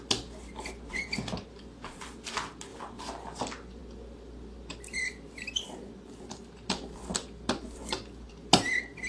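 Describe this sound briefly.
A hand ink brayer rolling back and forth over an inked, etched aluminum-foil lithography plate.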